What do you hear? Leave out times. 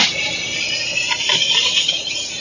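Vintage Clyde Cutlery chef knife's blade being stroked across a sharpening stone.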